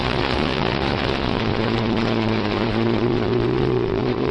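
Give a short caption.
Motorcycle engine running at road speed under heavy wind noise on the microphone.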